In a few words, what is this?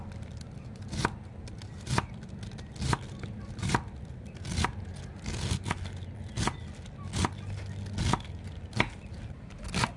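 knife chopping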